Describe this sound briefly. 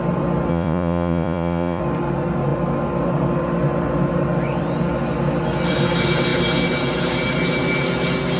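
High-speed rotary grinder whining steadily as it cuts the ports of a Stihl 461 chainsaw cylinder.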